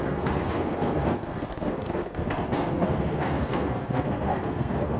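New York City subway train running past close alongside the platform, with a steady rumble and clatter of wheels on the rails. Wind buffets the microphone.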